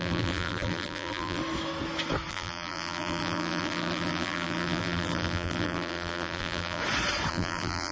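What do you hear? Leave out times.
Excavator running a hydraulic flail mower attachment: a steady mechanical whine with a lower hum that comes and goes, and scattered sharp knocks.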